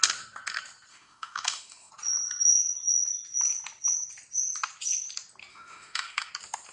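Outdoor chirping: scattered sharp chirps and clicks, with a thin, high, pulsing trill held from about two and a half to five and a half seconds in.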